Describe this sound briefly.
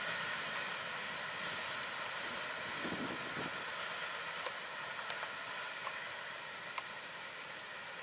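Freight cars of a long train rolling past on the rails, a loud, even clatter of steel wheels.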